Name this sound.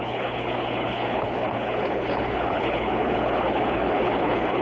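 audio line noise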